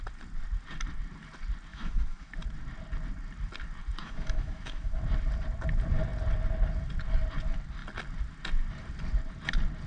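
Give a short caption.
Wind rumbling on a handheld camera's microphone, with the knocks and crunches of footsteps and camera handling during a walk along a tarmac lane. A faint steady tone runs underneath.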